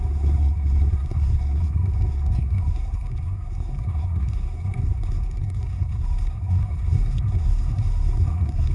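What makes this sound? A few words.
car engine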